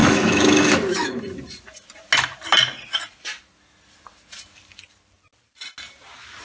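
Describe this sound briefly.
Bench drill press motor running at a steady hum while a 6 mm hole is drilled through a small steel plate clamped in a vise.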